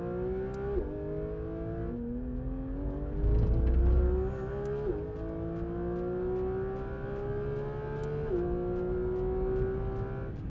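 Porsche GT3 RS's naturally aspirated flat-six accelerating at full throttle, its pitch climbing steadily through the gears with quick upshifts about a half, four and a half and eight and a half seconds in. A loud low rumble comes about three and a half seconds in, and the engine note drops away near the end as the throttle is lifted.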